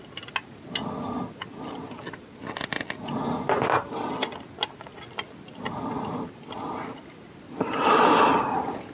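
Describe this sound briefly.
Plastic model-kit parts being handled and fitted by hand: soft rubbing and scraping with many light clicks and taps, a few of them sharper.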